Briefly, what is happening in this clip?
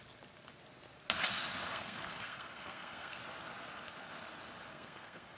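Disposable butane lighters burning under foil-wrapped chicken: steady fire noise with a few faint ticks.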